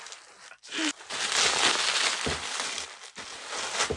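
Plastic bubble wrap rustling and crinkling as it is pulled off a large framed plaque, with a few light knocks from the frame being handled.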